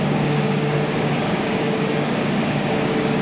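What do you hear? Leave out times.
A steady two-tone mechanical hum.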